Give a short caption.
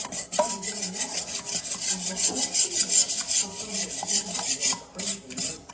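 Wire whisk beating eggs and milk in a stainless steel bowl.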